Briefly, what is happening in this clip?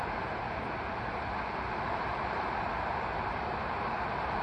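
H5 series Shinkansen train running at speed through the Seikan Tunnel.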